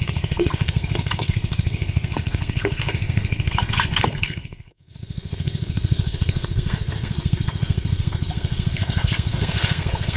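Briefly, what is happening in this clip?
Shallow pond water splashing and sloshing in uneven surges as someone wades through it. Later it gives way to a steady low rumble that drops out briefly.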